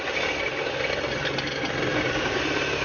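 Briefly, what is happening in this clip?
Ryobi cordless drill running under load, its bit cutting into the steel collector of an exhaust header.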